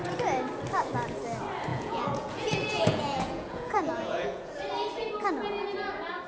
Efford Walk Two: In church - In church